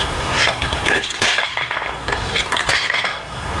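Empty aluminium beer cans being handled, clinking and knocking against each other and metal, with a few sharp clinks, the loudest about one and a half seconds in and another near three seconds.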